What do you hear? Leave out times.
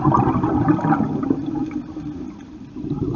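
Scuba regulator breathing heard underwater.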